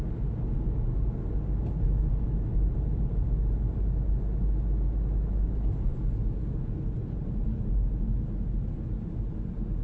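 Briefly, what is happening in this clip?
Steady low rumble of a car on the move, with road and engine noise heard from inside the cabin. A few faint clicks come through.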